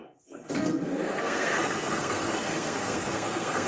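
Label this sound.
metal lathe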